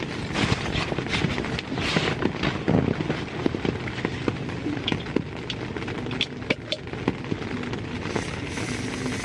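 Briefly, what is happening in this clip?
Heavy rain falling on a tent's fabric: a dense, steady patter of countless drops.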